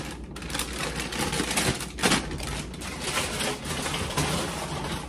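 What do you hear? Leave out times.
Plastic produce bags crinkling and rustling as bagged green peppers and greens are handled and pulled out of a refrigerator.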